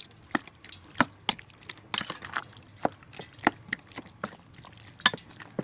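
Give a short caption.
Irregular clicks and knocks of a utensil against a stainless steel pot as cubed raw beef is mixed with soy sauce and other seasonings, with wet squelching of the meat.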